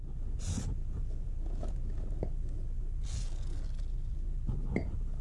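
A rag being rubbed along a motorcycle drive chain during cleaning with degreaser: soft rubbing and small clicks, with two short hisses, about half a second and three seconds in, over a steady low hum.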